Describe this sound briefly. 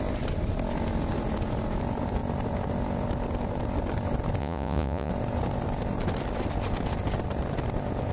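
Cruiser motorcycle engine running under way, with a steady rush of wind and road noise.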